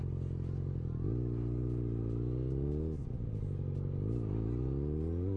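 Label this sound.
motorcycle engine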